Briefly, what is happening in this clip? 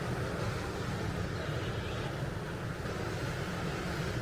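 Steady wash of ocean surf breaking on the shore.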